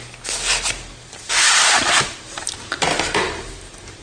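Hands handling a plastic Blu-ray case and its cardboard slipcover. There are a few light clicks and taps, and one louder sliding scrape about one and a half seconds in, lasting about half a second, as the case slides against the slipcover.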